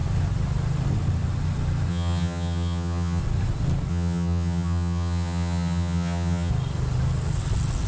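Large adventure motorcycle's engine running steadily at low speed, heard from on the bike itself, with no revving.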